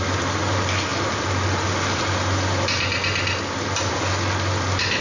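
A stew of meat, potato and vegetables sizzling over high heat in a non-stick frying pan while a metal spoon stirs it, scraping against the pan about three seconds in and again near the end. A steady low hum runs underneath.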